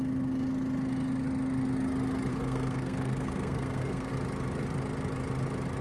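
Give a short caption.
Predator 212 single-cylinder engine driving a Cyclone Rake leaf vacuum's blower, running steadily at speed through its relocated muffler.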